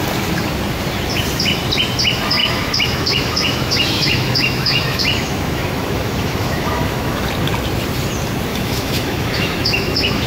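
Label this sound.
bird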